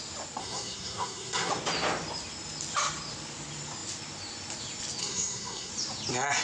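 Chicken clucking, a few short calls with the loudest one near the end.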